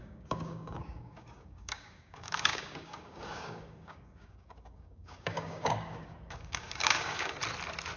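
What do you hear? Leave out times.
Clear plastic blister packaging crinkling and crackling as it is handled and small toy pieces are pulled out of it, with light clicks and knocks of little plastic pots, lids and utensils.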